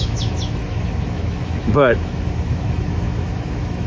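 A songbird singing a quick series of short, high, down-slurred notes, about seven a second, that stops under a second in. A steady low rumble runs underneath.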